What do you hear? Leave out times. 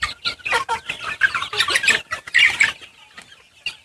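A flock of Sonali chickens clucking as they feed, in scattered short bursts.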